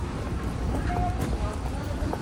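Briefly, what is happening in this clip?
Shopping cart rolling over a concrete warehouse floor, a steady low rumble with light rattling clicks from its wheels and frame.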